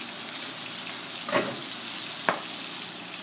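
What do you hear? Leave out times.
Crocodile fish fillets sizzling as they fry in butter in a pan, with chopsticks knocking against the pan a few times.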